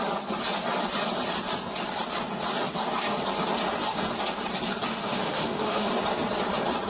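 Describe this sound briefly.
Short circuit on overhead power lines making a sustained electrical arc.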